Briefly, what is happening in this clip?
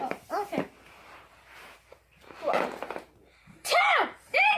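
Young children's voices exclaiming and calling out, several loud high-pitched calls.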